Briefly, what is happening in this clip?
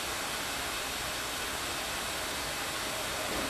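Front-loading washing machine mid-wash, the drum tumbling wet laundry.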